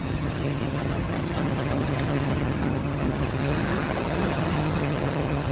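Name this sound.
traffic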